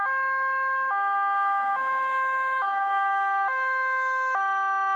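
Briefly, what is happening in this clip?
Dutch ambulance two-tone siren, alternating steadily between a high and a low tone, as used on an A1 urgent emergency run.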